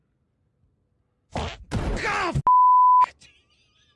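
A sudden loud yell, falling in pitch, as a jump scare about one and a half seconds in. It is followed at once by a loud, steady single-tone censor bleep lasting about half a second.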